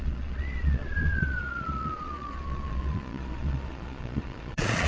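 A single clear whistle that rises briefly and then glides slowly down in pitch for about three seconds, over a low wind rumble. Near the end the sound cuts abruptly to a louder, steady rush of wind noise.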